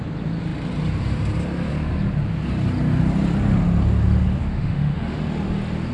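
A motor vehicle's engine passing by, its low rumble growing louder to a peak about four seconds in, then easing off.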